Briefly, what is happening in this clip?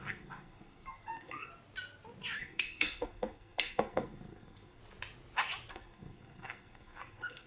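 Budgerigar chattering and chirping in short, irregular bursts.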